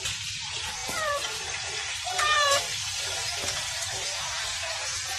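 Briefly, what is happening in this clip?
Domestic cat meowing a few times, short calls.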